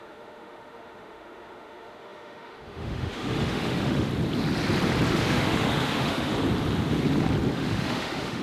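Small waves lapping and washing onto a pebbly shore, with wind buffeting the microphone; the sound comes in suddenly about two and a half seconds in, after a faint steady outdoor hiss, and eases slightly near the end.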